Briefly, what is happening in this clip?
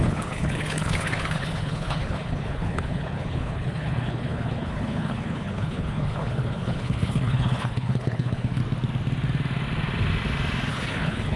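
A motorcycle engine running steadily at riding speed, heard from the bike with road and wind noise over the microphone.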